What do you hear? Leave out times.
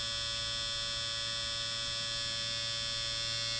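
Electric hair clippers buzzing steadily.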